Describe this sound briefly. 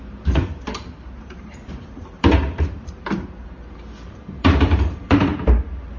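Wooden kitchen cabinet doors being opened and shut by hand.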